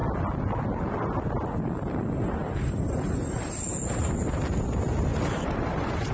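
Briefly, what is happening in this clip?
Wind buffeting the microphone over the steady rumble of a vehicle travelling along a road.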